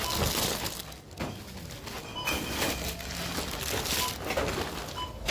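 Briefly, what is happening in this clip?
Supermarket checkout ambience: a few brief barcode-scanner beeps scattered over the clatter and rustle of goods and bags being handled at the tills.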